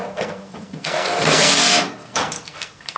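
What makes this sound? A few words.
drill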